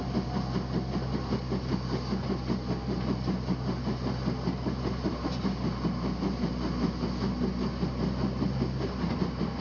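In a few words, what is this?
steam locomotive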